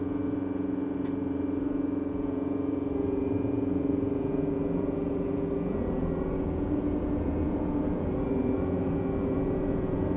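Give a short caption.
Kubota tractor's diesel engine working under load at steady high revs while it pulls on tow straps to free a stuck skid steer. The pitch sags and shifts slightly a few times as the load changes.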